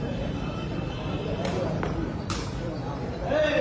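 Sepak takraw ball being kicked: two sharp smacks about half a second apart, about two seconds in, over steady crowd chatter, with a louder shout near the end.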